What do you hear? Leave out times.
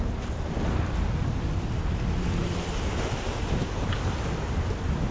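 Wind buffeting the microphone over open sea.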